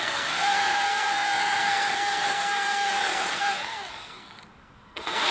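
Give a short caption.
Husqvarna electric chainsaw run in four bursts, two short and two long, while cutting a notch into a tree branch. Its motor whine rises as the trigger is squeezed and winds down on release each time.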